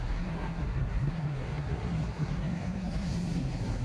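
Car interior noise while driving: steady road and engine rumble with a low, even hum.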